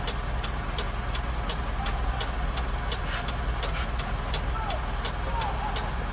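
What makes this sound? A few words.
vehicle engine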